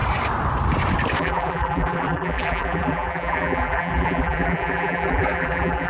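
Mountain bike rolling along a dirt singletrack trail: tyre and trail noise with scattered clicks and rattles from the bike, and wind buffeting the microphone.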